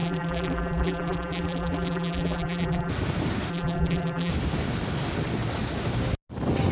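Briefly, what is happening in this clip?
Passenger train running at speed, heard from an open carriage window: a steady rumble of wheels on rail mixed with wind rushing over the microphone.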